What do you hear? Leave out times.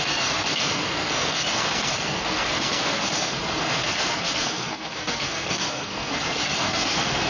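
Container freight train passing at speed, its wagon wheels clattering over rail joints in a quick, uneven run of clicks.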